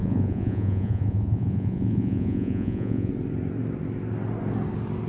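Road traffic passing close by: a vehicle engine's steady low hum over tyre and road noise.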